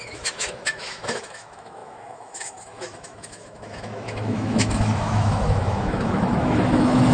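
A few light clicks and knocks, then from about halfway the engine and tyre noise of a road vehicle grows steadily louder, loudest near the end.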